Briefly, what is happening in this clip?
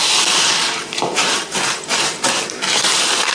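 Silicone spatula stirring and scraping a crumbly mix of broken biscuits and melted chocolate around a plastic bowl, in short irregular strokes.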